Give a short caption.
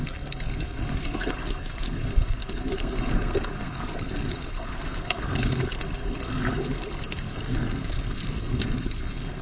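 Water sloshing and rushing around a camera held underwater.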